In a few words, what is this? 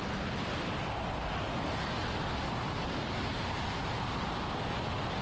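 wind noise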